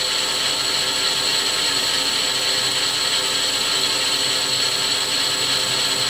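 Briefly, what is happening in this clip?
Metal lathe running, with a boring bar cutting the inside of a cast iron flywheel.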